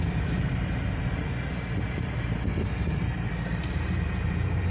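Car interior noise while driving slowly: a steady low rumble of engine and tyres heard inside the cabin, a little stronger near the end.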